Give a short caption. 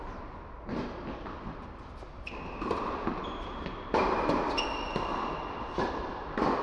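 Tennis rally on an indoor court.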